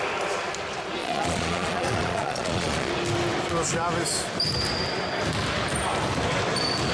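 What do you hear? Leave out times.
A basketball bouncing on a hardwood gym floor during play, with players' voices echoing around the large hall.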